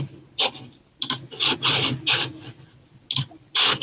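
Scattered clicks from a computer mouse and keyboard: sharp double clicks about a second in and again after three seconds, among softer taps, with a louder one near the end.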